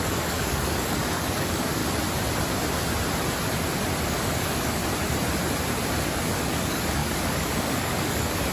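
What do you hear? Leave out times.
Water sheeting down a dam's concrete spillway and pouring over the ledge at its foot: a steady, loud rush of falling water, even and unbroken throughout.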